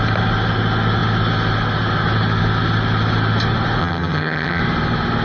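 Parasail boat's engine running steadily under way: a low, even hum, with a couple of faint ticks.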